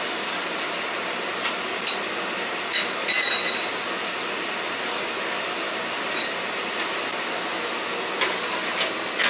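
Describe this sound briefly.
Hand-tool work on wall-mounting hardware.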